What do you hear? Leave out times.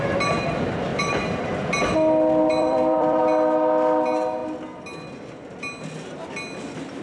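Passenger train rolling past close by with wheel rumble and clatter.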